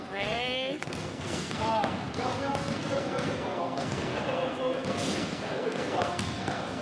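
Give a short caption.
Basketball game play on a hardwood gym floor: the ball bouncing, shoes squeaking and players' voices echoing in a large hall.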